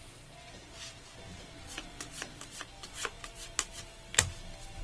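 Football trading cards handled and flipped through one by one, sliding against each other: a run of light, irregular flicks, with one sharper knock about four and a half seconds in.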